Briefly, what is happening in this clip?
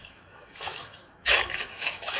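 A Donruss baseball card box being handled and opened by hand.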